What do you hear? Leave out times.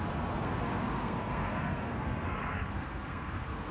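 Steady city traffic rumbling.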